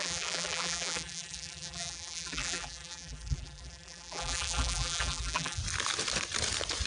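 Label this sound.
plastic bag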